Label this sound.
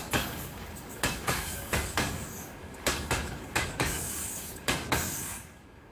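freight train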